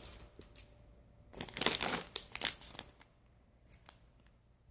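Plastic snack packets crinkling as a hand rummages among them in a cardboard box and lifts one out, mostly in one burst of about a second starting about one and a half seconds in.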